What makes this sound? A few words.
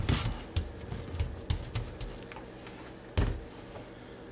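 seasoning shaker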